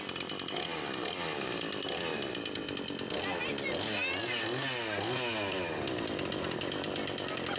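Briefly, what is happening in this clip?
Two-stroke chainsaw engine running steadily for the whole stretch, with people's voices over it in several places.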